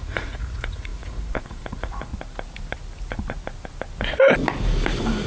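Men laughing: quiet at first with faint scattered clicks, then a short loud burst of laughter about four and a half seconds in, followed by a couple of sharp clicks.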